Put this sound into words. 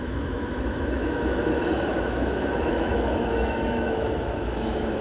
Soundscapes > Urban
Audio of tram passing by. Location is Tampere, Hervanta. Recorded in winter 2025. No snow, wet roads, not windy. Recorded with iPhone 13 mini, using in-built voice memo app.